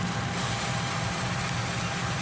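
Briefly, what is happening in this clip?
CC 201 diesel-electric locomotive's GE 7FDL-8 V8 diesel engine idling steadily while the locomotive stands waiting.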